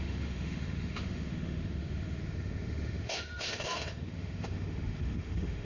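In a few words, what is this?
engine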